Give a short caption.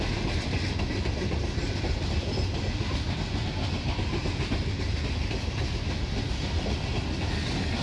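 Loaded Norfolk Southern coke train's open-top hopper cars rolling past, a steady rumble of steel wheels on the rails.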